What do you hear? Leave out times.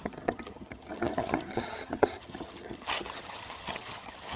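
Dry leaves and twigs rustling and crunching, with scattered sharp snaps, as someone moves through a leaf-covered debris shelter.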